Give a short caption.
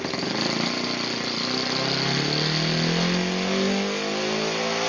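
Rebuilt Yamada FZ 53 supercharged four-stroke RC model engine running on a test bench and turning its propeller, on its first run after the rebuild and not yet adjusted.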